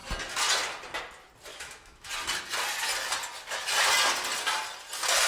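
Scrap sheet-steel offcuts scraping and clanking against each other as they are shifted around in a pile, in bursts.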